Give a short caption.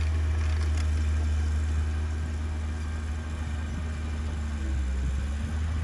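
Diesel engine of a small crawler bulldozer running steadily while it works.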